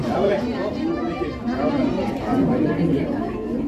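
Several people talking at once, overlapping conversation in a crowded room.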